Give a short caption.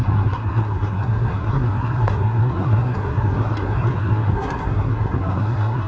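Steady low rumble of road traffic heard from a moving bicycle.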